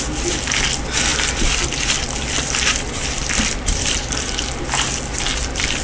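Nakgopsae stew being stirred and scooped in its pan, with soft scraping strokes and a light sizzle; a sharp clink of utensil on pan about five and a half seconds in.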